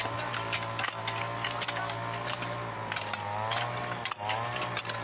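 Hand hoes chopping into dry, stony soil between corn rows: irregular sharp strikes, several a second. A steady low hum runs underneath.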